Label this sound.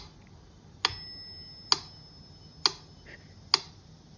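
metronome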